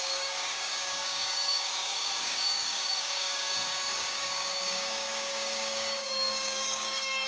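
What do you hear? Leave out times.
Makita trim router with a finger-pull cutter switching on and spinning up to a steady high whine.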